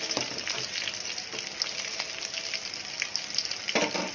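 Marinated chicken pieces frying in a little oil in a nonstick pan: a steady sizzle full of small crackles and spits, with a short louder patch near the end.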